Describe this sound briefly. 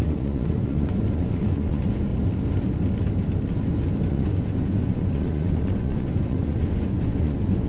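Boeing 777-200ER jet engines and rolling rumble heard inside the rear economy cabin as the airliner turns onto the runway and starts its takeoff roll: a steady, loud, low roar.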